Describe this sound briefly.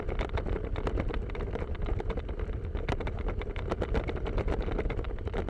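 Radio-controlled truck driving: after a few scattered clicks and rattles.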